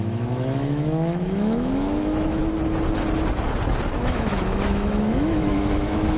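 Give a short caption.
Car engine pulling hard.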